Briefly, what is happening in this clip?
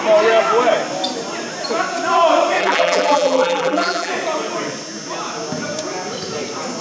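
Voices calling out in an echoing gym, with a basketball bouncing on the hardwood floor.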